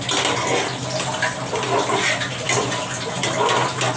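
Spatula stirring and scraping through fish curry masala in a frying pan in repeated short strokes, with water added to the hot pan sizzling and bubbling.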